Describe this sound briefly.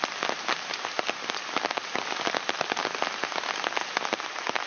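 Steady rain falling, with a dense, irregular patter of drops striking close by.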